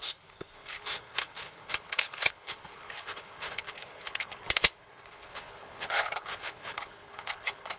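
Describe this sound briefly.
Sharp plastic clicks and clacks of Nerf foam-dart blasters being handled, with magazines snapped in and slides primed. The clicks come irregularly and in quick clusters over a faint outdoor background.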